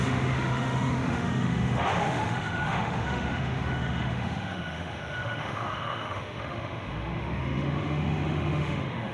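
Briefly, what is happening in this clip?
Forklift engine running as it is driven onto the trailer ramp.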